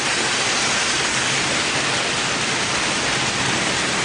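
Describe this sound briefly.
HO-scale model freight train running over the layout's metal track.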